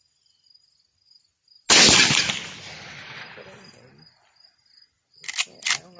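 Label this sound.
shotgun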